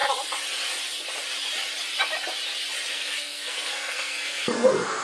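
Utility knife blade sawing into a Pringles can, a steady rasping hiss. Near the end the sound changes abruptly and a couple of thumps follow.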